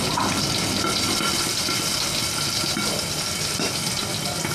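Hot cooking oil frying in a pan under a perforated metal splatter lid: a steady sizzle with scattered short pops.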